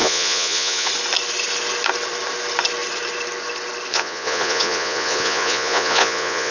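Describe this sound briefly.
Shrimp and broccoli sizzling in a hot frying pan as seasonings are stirred in, with light clicks of chopsticks against the pan.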